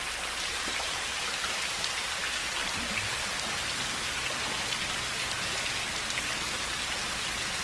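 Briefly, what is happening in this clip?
Steady hiss and patter of pool water splashing and lapping close to the microphone at the pool's edge.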